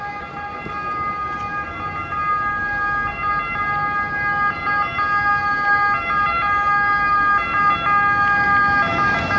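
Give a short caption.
Italian ambulance two-tone siren (bitonale) alternating between two steady pitches.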